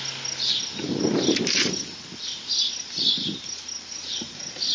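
A knife cutting through the packing tape of a cardboard box: a scraping rasp about a second in that ends in a sharp crack, then a shorter scrape a little later. A steady high chirping runs behind it.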